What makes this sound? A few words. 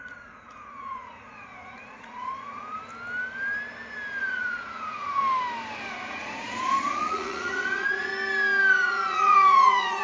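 fire engine siren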